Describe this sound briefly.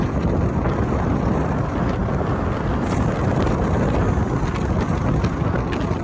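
Wind buffeting the microphone of a car driving at road speed, a steady low rumble mixed with tyre and road noise.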